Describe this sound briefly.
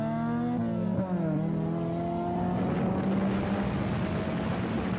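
Car engine accelerating hard.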